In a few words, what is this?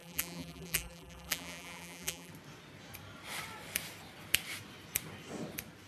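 clicks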